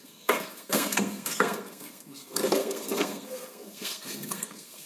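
Steel gears and shafts of a synchromesh gearbox knocking and scraping against the cast aluminium gearbox casing and selector forks as the gear cluster is handled, in a run of irregular clanks and rattles.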